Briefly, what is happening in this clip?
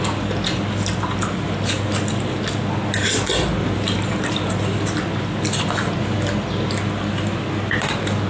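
Small kitchen knife slicing ripe papaya in the hand: soft, wet cutting sounds and faint clicks.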